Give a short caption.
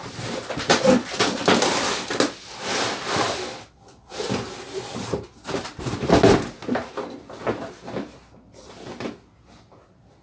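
A cardboard box being opened and a padded nylon carry bag pulled out of it: irregular rustling and scraping of cardboard and fabric.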